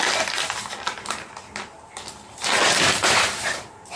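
Crinkling and crackling of a plastic packet as a Pomeranian bites and tugs at it, with a louder rustling burst about three seconds in.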